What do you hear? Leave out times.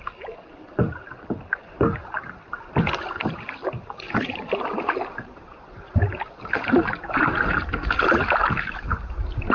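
Kayak paddling: irregular splashing paddle strokes and water dripping.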